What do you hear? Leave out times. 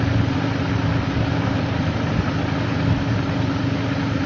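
Steady machine hum with a constant low tone over an even hiss, unchanging throughout.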